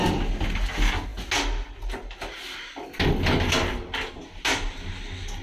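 Zremb passenger lift's metal doors being shut: a series of sharp clacks and knocks as the doors close and latch, over low rumbling handling noise. Near the end a low steady hum sets in.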